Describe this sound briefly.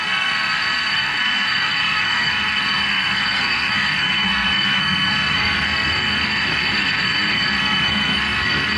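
Sound decoder of an Atlas HO GP40 model locomotive, playing a turbocharged EMD diesel prime mover through the model's small speaker. For about two-thirds of the time it holds a steady turbo whine. After a brief break with clicks, a pulsing engine beat comes in and the whine rises steadily in pitch, as the prime mover notches up.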